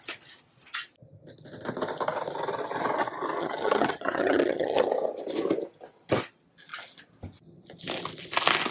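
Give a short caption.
A box cutter slices through bubble wrap and plastic stretch film, with the plastic crinkling and crackling as it is cut and pulled open.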